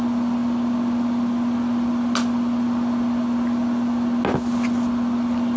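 A steady low electrical hum, with a faint tick about two seconds in and a single sharp knock about four seconds in, the loudest sound.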